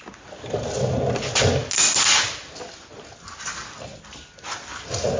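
Hand work with metal tools and parts at an engine's timing-belt end: rustling and handling with two sharp metallic clicks a little over one and a half seconds in, then smaller knocks.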